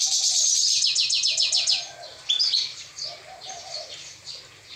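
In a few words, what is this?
goldfinch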